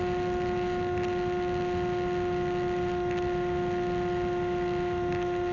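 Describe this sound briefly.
RC model plane's motor and propeller giving a steady whine, heard from a camera mounted on the plane, with rushing air underneath.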